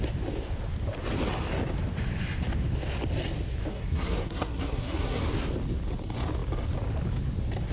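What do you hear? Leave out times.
Snowboard sliding and carving down a groomed slope.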